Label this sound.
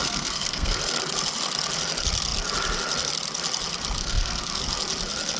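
fishing reel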